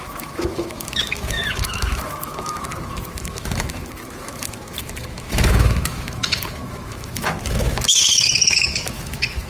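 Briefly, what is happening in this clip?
Budgerigars chirping.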